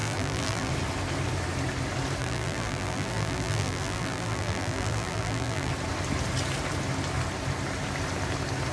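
Vegetable stew simmering in a pan on the stove: a steady low noise of cooking with a few faint pops.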